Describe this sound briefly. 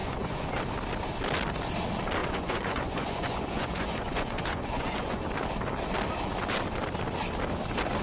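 A passenger train running at speed, heard from an open window: a steady rumble from wheels and track, with wind buffeting the microphone and a few sharp clacks.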